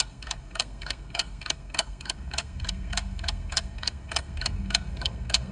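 Rapid, even ticking, about four ticks a second, over a low steady hum.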